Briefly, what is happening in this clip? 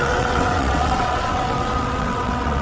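Kubota M6040 tractor's diesel engine running as the tractor drives off, with a steady whine above the engine note. The sound grows slowly fainter as the tractor moves away.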